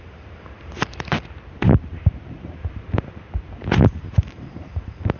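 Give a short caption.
A few irregular heavy low thumps and sharper clicks over a faint steady hum.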